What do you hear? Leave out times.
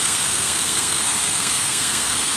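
A small stream spilling over a low rock step and around stones, with a steady, unchanging rush of splashing water.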